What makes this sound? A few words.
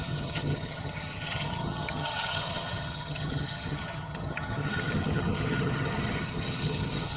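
engine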